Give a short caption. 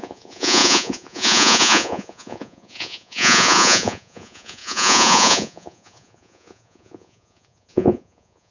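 Hook-and-loop (Velcro) fastening on a nylon plate carrier being ripped apart in a series of pulls as the cummerbund and flaps are detached.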